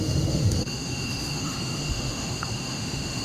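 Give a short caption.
Insects chirping in a steady, fast-pulsing high trill.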